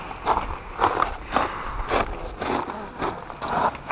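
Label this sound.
footsteps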